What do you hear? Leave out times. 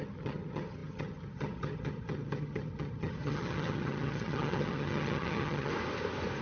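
A tracked demolition excavator's diesel engine running, with metallic clanks and rattles as the machine works.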